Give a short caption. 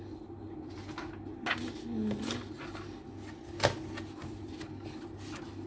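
Sheets of paper being handled and slid over one another on a wooden desk: soft rustles and light taps.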